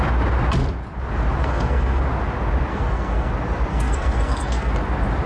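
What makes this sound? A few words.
car door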